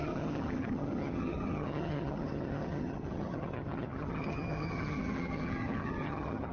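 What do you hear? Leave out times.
Roller coaster train running along its track, heard from on board: a steady rumble of the wheels with wind buffeting the microphone.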